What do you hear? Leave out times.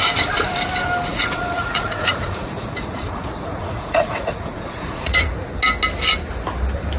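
Dishes and cutlery clinking.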